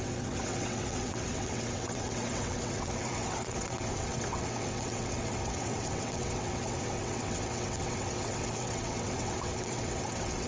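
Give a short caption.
Aquarium filter running: a steady hum with water trickling and bubbling, and a few faint clicks.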